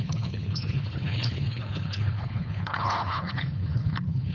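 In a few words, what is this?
rumble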